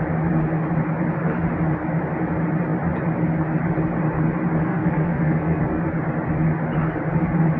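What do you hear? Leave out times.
Steady low hum over an even hiss, unchanging throughout.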